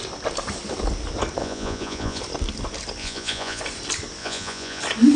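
Close-miked eating sounds: chewing, wet lip smacking and fingers picking at chicken and rice, many small irregular clicks with soft thumps. Near the end a short whistle-like tone comes in.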